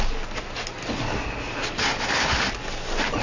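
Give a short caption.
A plumber's drain snake being fed and worked into a kitchen sink drain pipe clogged with waxy grease: irregular scraping, clicking and knocking of the cable against the pipe.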